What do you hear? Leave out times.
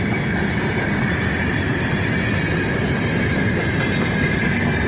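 Freight train's gondola wagons rolling past close by: a steady rumble and clatter of steel wheels on the rails, with a thin high squeal running above it.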